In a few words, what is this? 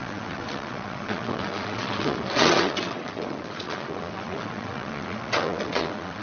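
sheet metal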